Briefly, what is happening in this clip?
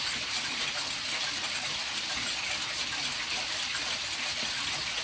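Steady faint hiss of background noise.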